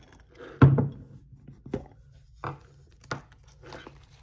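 About five knocks and taps on a wooden tabletop, the loudest about a second in, as a jar of coins with a wooden lid is opened and a plastic zipper coin pouch is handled.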